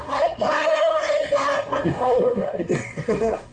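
High-pitched wordless crying: long wavering wails that break into a few short sobs about three seconds in.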